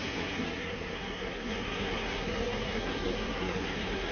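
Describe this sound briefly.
Steady machine hum of an RER E double-decker train standing at the platform with its doors open, with a few fixed tones in it.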